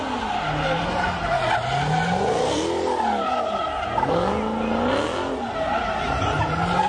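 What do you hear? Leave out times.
A car doing donuts: its engine revs up and down again and again.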